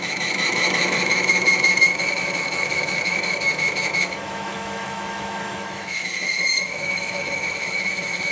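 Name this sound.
lathe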